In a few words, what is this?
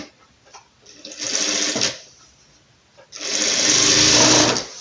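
sewing machine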